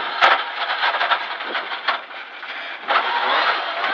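Rally car running on a gravel stage, heard inside the cabin as engine and tyre-on-gravel noise. It quietens as the car slows for a sharp corner in second gear, then grows louder again about three seconds in as it accelerates through the turn. A sharp click sounds about half a second in.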